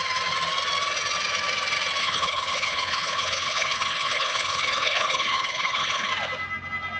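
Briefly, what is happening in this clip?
Drill motor driving a cylinder hone in a Massey Ferguson 385 engine's cylinder liner: a steady high whine with a scraping hiss as the liner is polished.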